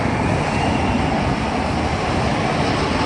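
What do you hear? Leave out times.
Steady city street traffic noise: a continuous wash of passing cars and engines.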